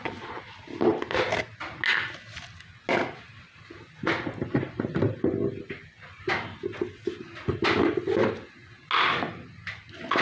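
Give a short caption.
Irregular knocks, clicks and clatter of kitchen pans and utensils being handled around an induction cooktop, about a dozen separate hits of varying loudness.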